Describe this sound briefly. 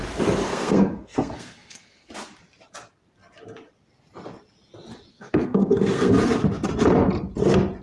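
Wooden bird cages being slid and set down into a pine-lath and hardboard packing box.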